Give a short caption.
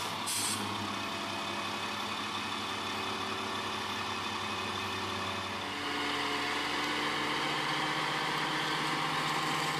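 1999 Crane Carrier garbage truck's diesel engine running steadily while its Impac CSL side-loading arm lifts and dumps, with three bouts of loud clattering and banging as refuse is tipped into the body.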